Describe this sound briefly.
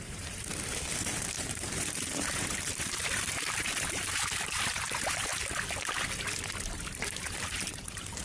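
Many small fish flapping on wet mud as a cast net full of fish is emptied, with water trickling from the net.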